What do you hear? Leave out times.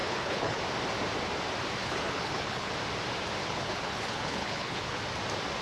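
Diesel train running on the rails: a continuous rumble of wheels on track.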